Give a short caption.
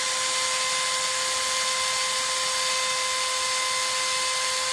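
CNC router spindle running with a steady high whine as its bit carves a relief into a wooden blank, over a steady hiss of cutting.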